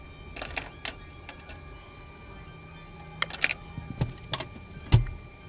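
A few light clicks and knocks as a pat of butter is put into a cast-iron skillet, the loudest knock a little before the end, over a faint steady hum.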